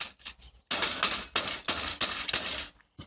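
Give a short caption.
A hammer repeatedly striking an old desktop computer tower and its insides, with many sharp impacts and the breaking of parts. The blows come in stretches separated by several short silences.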